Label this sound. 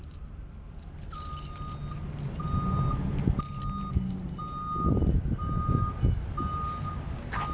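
reversing alarm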